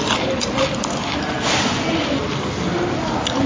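Mouth-close crunching and chewing of crispy fried chicken, the batter coating crackling in many small sharp clicks, over faint background voices.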